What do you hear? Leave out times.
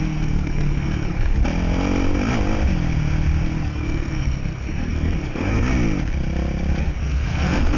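Motocross bike engine revving up and down over and over as the rider works the throttle, picked up by the bike-mounted camera, with rattling and scraping from the bike over rough, rocky dirt.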